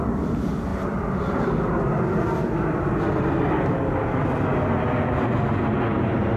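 Steady rumble of distant engine noise from traffic or aircraft, growing slowly louder.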